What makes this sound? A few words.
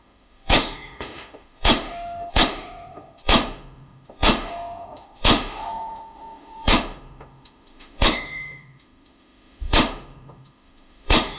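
pistol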